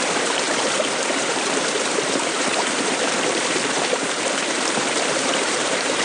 streamlet/stream
river, stream, streamlet, water